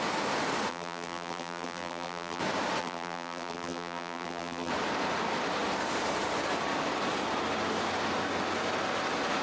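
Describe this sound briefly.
Steady rushing noise of the Seven Stars in Kyushu luxury train's cars rolling slowly past alongside the platform.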